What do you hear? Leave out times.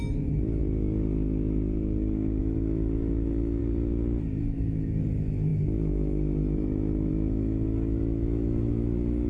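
Suzuki GSX-R125's single-cylinder engine through an aftermarket muffler, heard from on board while riding. The engine pitch rises and drops repeatedly as the bike is shifted and throttled.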